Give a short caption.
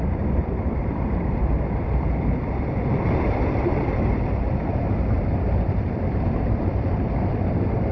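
Water from a spout pouring and splashing steadily into a hot-spring pool, a dense, even rush strongest in the low end.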